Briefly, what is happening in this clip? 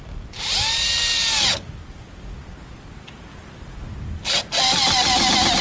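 Cordless drill driving screws into wood.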